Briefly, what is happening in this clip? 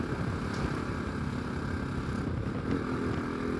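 Bajaj Pulsar NS200 single-cylinder motorcycle engine running steadily while riding, under constant wind and road noise.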